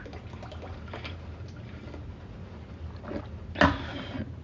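A person gulping water from a large plastic bottle, with small repeated swallowing sounds, then a sudden loud breath out about four seconds in as the bottle comes down.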